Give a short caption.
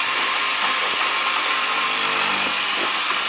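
Handheld power saw running under load, its blade cutting through the plastic wall of a cooler, the motor pitch rising and falling as it bites.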